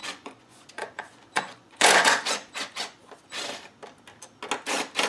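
Cordless battery-powered driver backing out two small bolts near an engine's fuel line: short bursts of rapid mechanical clatter with clicks in between, the loudest burst about two seconds in.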